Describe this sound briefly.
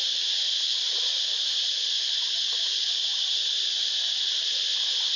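Steady, unchanging high-pitched drone of insects.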